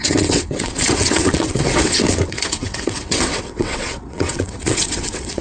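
Packaging rustling and crinkling as items are rummaged out of an unboxing box, with irregular clicks and knocks of small items being handled.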